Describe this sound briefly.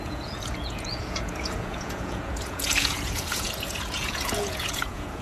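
Milky rice-washing water poured from a metal bowl into a wide cast-iron pan over sliced radish, a steady trickle and splash.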